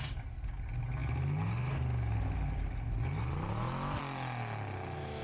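Chevrolet Monza V8 engine revving up and down several times, the pitch rising and falling in repeated sweeps, with the highest rev about four seconds in.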